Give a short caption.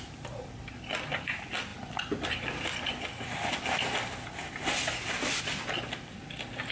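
Close-miked chewing and wet mouth smacking while eating a buttery seafood boil, with irregular sharp clicks and crunches, a few of them louder.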